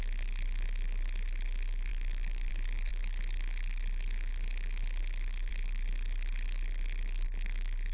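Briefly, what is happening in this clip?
Kenworth truck's diesel engine idling, a steady unchanging drone, heard through a camera mounted on the outside of the cab.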